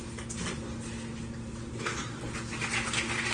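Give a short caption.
Caramel popcorn being scooped by hand from a glass bowl and chewed.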